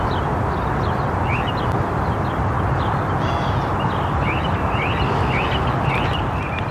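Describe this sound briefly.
Small birds chirping in the background.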